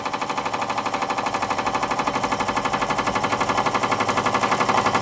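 Scratch-built model overtype steam engine running steadily on its gas-fired boiler, with a rapid, even beat of about seven a second that grows slowly louder.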